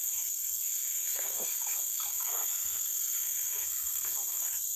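Steady chorus of forest insects: a continuous, shrill high-pitched drone in two tones, held without a break.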